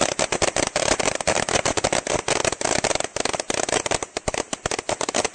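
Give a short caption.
Winda Liberty Fountain (P3203) ground firework spraying sparks with a dense, continuous crackle.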